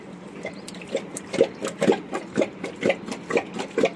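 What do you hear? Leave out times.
An Asiatic lion lapping water.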